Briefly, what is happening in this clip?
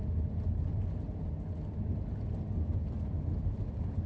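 Steady low rumble of a moving road vehicle heard from inside its cabin: engine and road noise while driving along.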